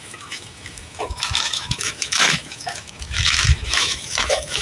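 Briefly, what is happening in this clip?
Crisp lettuce leaves being sliced on an upright boti blade, several separate crunching cuts at uneven intervals.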